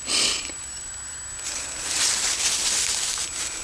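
Soft rustling and brushing of large pumpkin leaves and vines being pushed aside by hand close to the microphone. It comes as a short rustle near the start and a longer one in the middle.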